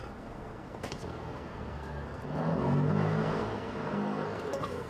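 Metal ladle clinking against the soup pot and bowls, twice near the start. A low rumble then swells up and fades again over about two seconds.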